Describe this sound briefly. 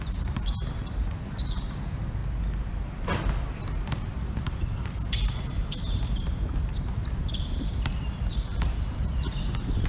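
Basketball dribbled and bouncing on an outdoor court: irregular sharp bounces throughout, with short high squeaks of sneakers on the court surface. A steady low rumble sits underneath.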